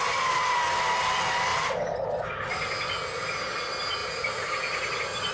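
Small electric motors of Huina radio-controlled construction models whining at a wavering pitch, changing abruptly about two seconds in to a lower, rougher whir.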